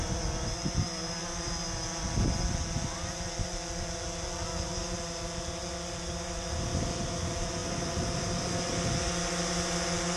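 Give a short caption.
DJI Phantom 3 Standard quadcopter hovering close by on its stock propellers: a steady, many-toned buzz from the four motors and props.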